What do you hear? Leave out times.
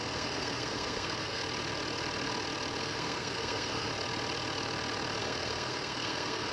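Precision Matthews PM-25MV benchtop milling machine running, a steady machine hum made of many tones.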